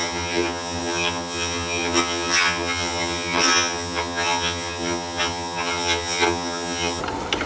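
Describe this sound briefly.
Tabletop automaton's mechanism working.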